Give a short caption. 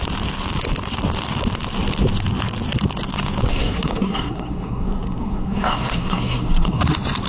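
Water beads in a plastic cup worked close to the microphone, giving a dense crackly clicking and squishing with a heavy low rumble.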